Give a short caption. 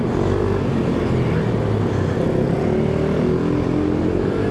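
Pit bike engine heard onboard while lapping a track, revving up on the straights and dropping back for the corners, over and over.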